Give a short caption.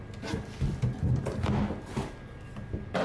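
A corrugated cardboard box being opened by hand.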